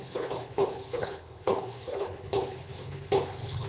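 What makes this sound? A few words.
knocking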